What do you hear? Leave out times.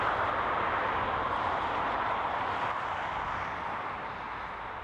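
Heavy truck with a trailer driving along a highway.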